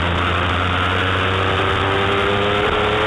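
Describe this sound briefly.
Honda CBR250RR's inline-four 250 cc engine racing at high revs, heard onboard and loud.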